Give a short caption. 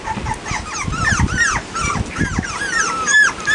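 Chocolate Labrador puppies whimpering and squeaking.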